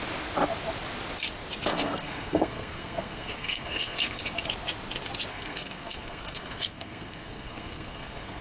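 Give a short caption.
Small steel gearbox parts of an Adler MB250 clicking and clinking against each other as they are fitted together by hand.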